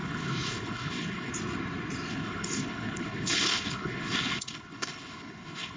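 Ferrocerium fire-starter rod scraped with a steel striker: several quick, high scraping strokes, the longest and loudest about three seconds in, throwing sparks that light the fibre tinder. A couple of sharp light clicks follow about a second later.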